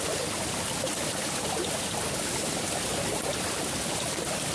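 Small stream flowing steadily along a narrow earth channel, an even rushing and trickling of water.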